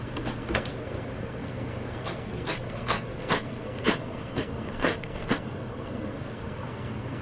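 A cat licking the top of a corrugated cardboard scratcher: its rough tongue rasps on the cardboard in a run of about eight short strokes, roughly two a second, starting about one and a half seconds in.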